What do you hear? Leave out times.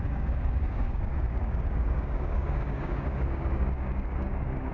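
Dense road traffic on a suspension bridge deck heard from the adjoining walkway: a steady, loud rumble of passing vehicles.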